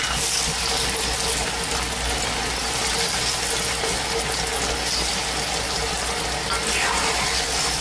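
Marinated pork pieces deep-frying in hot oil in a steel wok: a steady sizzle of bubbling oil.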